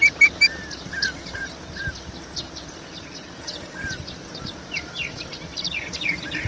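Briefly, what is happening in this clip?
Roller nestlings calling in the nest cavity.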